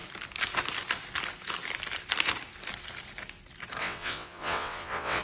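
Thin clear plastic sheet crinkling and rustling as hands smooth and shift it, in quick irregular crackles with a brief lull a little past halfway.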